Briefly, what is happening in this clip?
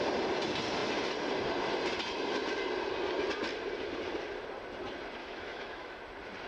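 Passenger train hauled by a ChS7 electric locomotive, its coaches rolling across a steel truss railway bridge with wheels clattering over the rail joints in a steady, loud run.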